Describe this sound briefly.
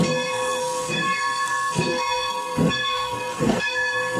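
Steam locomotive No. 40, a 2-8-0, working: evenly spaced exhaust chuffs that gradually quicken, with steam hissing and a repeating ringing tone over them.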